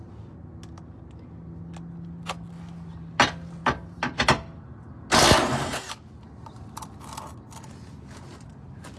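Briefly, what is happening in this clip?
Cordless impact wrench hammering out skid plate bolts in several bursts.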